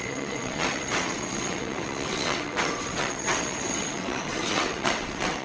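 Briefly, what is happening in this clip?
Subway train cars rolling past at the platform.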